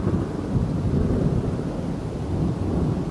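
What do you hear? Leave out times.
Thunderstorm: steady rain hiss.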